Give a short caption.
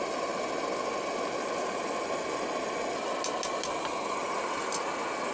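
Optimus Polaris stove's burner running steadily under a frying pan of steak, with the food frying, giving an even rushing noise.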